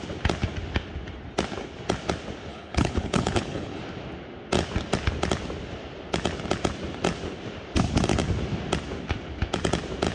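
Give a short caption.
Aerial fireworks display.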